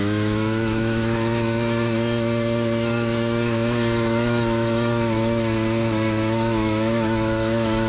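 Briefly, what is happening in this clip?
Tuned Balkan 50 two-stroke 50cc moped engine racing, heard from on board: revving hard with its pitch rising and falling between throttle changes.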